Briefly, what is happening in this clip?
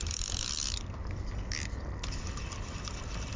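Spinning reel being cranked against a heavy load on the line, its gears whirring and clicking.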